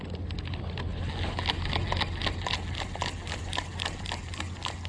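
Fishing reel being cranked in, clicking about four or five times a second, over a steady low hum.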